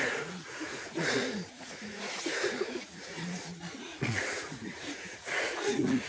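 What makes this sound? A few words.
breathing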